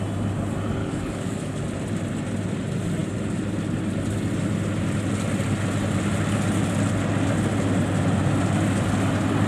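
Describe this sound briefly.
FMWorld WD102 Pro rice combine harvester running while cutting and threshing rice, its turbocharged 102-horsepower Mitsubishi engine giving a steady drone.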